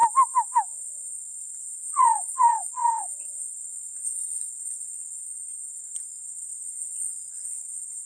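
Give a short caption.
A bird calling in repeated short phrases of five to seven quick, falling notes.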